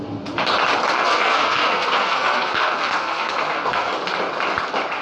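Audience applauding, breaking out suddenly less than half a second in and carrying on as a dense patter of claps.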